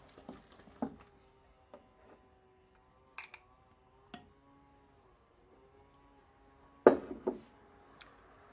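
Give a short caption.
Kitchen utensils knocking and clinking irregularly against a bowl or baking pan, with wet dripping sounds of batter being handled.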